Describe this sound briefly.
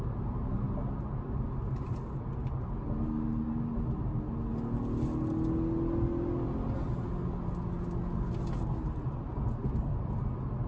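Honda Accord 2.0T's turbocharged four-cylinder engine and road noise, heard from inside the cabin while driving at speed. A steady low rumble runs throughout, and the engine note rises and eases a few times.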